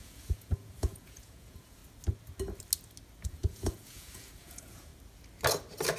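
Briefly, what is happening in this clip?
Raw chicken drumsticks being handled and set down in a glass bowl: a series of short, soft knocks.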